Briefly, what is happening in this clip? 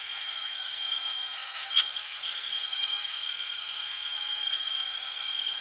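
Benchtop bandsaw cutting through a thick wooden block, a steady high whine over the rasp of the blade in the wood.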